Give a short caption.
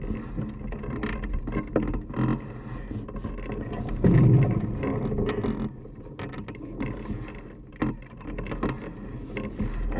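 Wind rumbling on the microphone, rising and falling unevenly, with a few stronger gusts.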